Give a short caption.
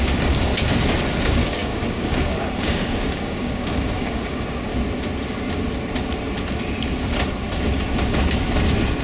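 Tour bus driving, heard from inside the cabin: a steady low engine and road rumble, with frequent small clicks and rattles from the bus interior.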